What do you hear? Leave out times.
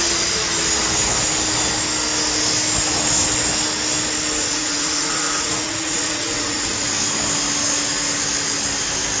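Benchtop table saw running steadily while ripping wooden boards along the fence.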